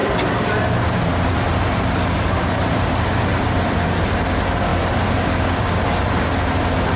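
Steady hum and rumble of a running escalator, with a foam riser pad rubbing against the grooved step risers.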